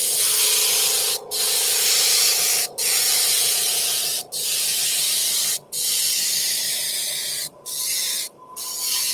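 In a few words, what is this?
airbrush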